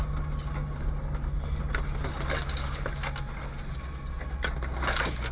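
A four-wheel-drive's engine drones steadily in low gear, heard from inside the cabin, while the vehicle climbs a rough track. Scratchy scrapes and knocks come and go over it, the loudest a scratchy burst about four and a half seconds in.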